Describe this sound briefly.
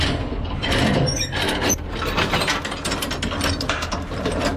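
A compact machine's engine running with a steady low hum under continual irregular metallic clanking and rattling.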